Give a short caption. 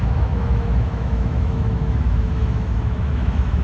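Heavy diesel engines of a tracked excavator and a dump truck running during earthmoving, a steady low rumble.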